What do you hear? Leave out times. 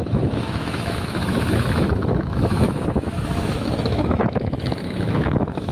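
Wind rushing and buffeting over the microphone on the open deck of a moving river launch, a dense, gusting noise with the boat's low rumble underneath.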